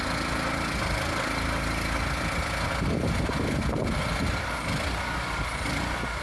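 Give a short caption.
Engine running steadily to power a trailer-mounted FARMA hydraulic log crane, with the hum of its hydraulics as the boom and grapple move.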